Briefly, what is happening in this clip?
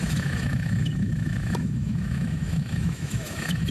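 Strong wind buffeting the microphone: a loud, steady low rumble. A few short knocks stand out over it, from tennis balls being struck in a rally.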